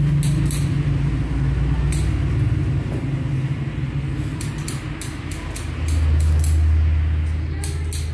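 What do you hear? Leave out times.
Barber's scissors snipping hair over a comb.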